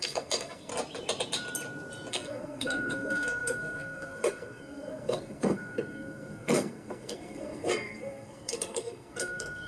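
A socket wrench ratcheting, with metal tools clicking and clinking in an irregular run, as the spark plug is unscrewed from the mower's Kohler engine.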